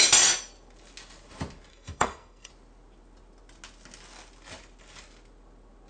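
A kitchen knife cutting through a breaded pork cutlet (tonkatsu) on a plastic cutting board. There is one loud cut at the start, then two sharp knocks of the blade on the board around two seconds in, and a few lighter cuts after.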